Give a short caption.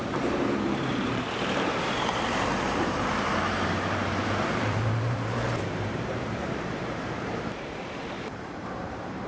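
Road traffic noise: vehicle engines running and tyres on the road.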